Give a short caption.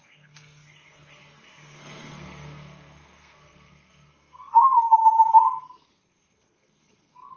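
A local crossbred zebra dove (perkutut) cooing.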